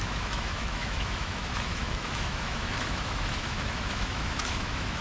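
Steady rain falling, an even hiss with scattered sharper drop hits, over a low rumble underneath.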